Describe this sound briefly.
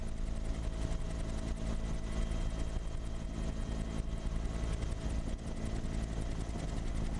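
Military helicopter in flight, its engine and rotor running at a steady, loud drone, heard from inside the cabin.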